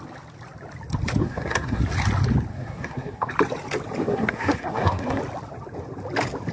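Wind on the microphone and choppy sea slapping against the hull of a small outrigger boat, with a few light knocks on board.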